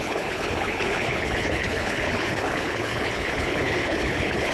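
Water lapping and trickling against a canoe's hull on calm sea, a steady soft wash, with one sharp click near the start.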